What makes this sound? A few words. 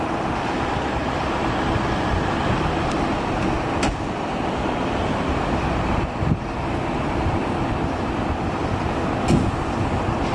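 fire engine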